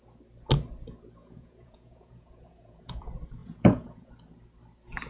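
A few separate sharp clicks and taps over a faint low hum, the loudest about three and a half seconds in.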